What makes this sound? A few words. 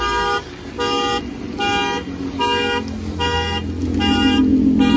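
car horn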